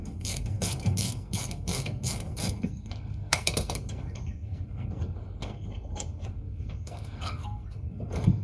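Ratchet handle clicking in quick repeated strokes, about three or four a second, as a 14 mm socket undoes the lower bolt of a rear brake caliper; a short clatter of metal clicks comes about three and a half seconds in, then a few faint ticks.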